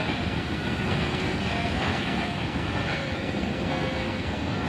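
Freight train wagons rolling past on the tracks: a steady, loud rumble of steel wheels on rails.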